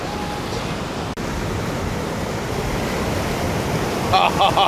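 Steady wash of surf breaking on a sandy beach. A person's voice calls out briefly near the end and is the loudest sound.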